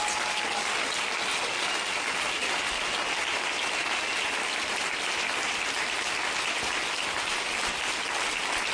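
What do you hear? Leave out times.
Large audience applauding.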